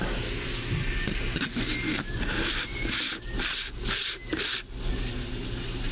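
Camera handling noise: hands rubbing and scraping against the camera while a fisheye adapter lens is fitted, in several rough strokes between about one and a half and four and a half seconds in, with a few light clicks before them.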